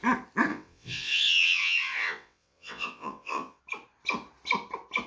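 White stork chick begging: a string of short yelping calls, about two a second, broken a little over half a second in by a longer, louder hoarse rasp.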